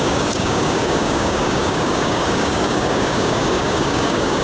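Swift river water rushing over rocks and rapids, a steady even rush, with one light click about half a second in.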